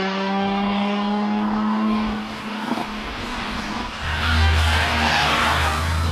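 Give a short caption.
Several sports cars accelerating hard away one after another on a wet road, their engines revving up and shifting up through the gears.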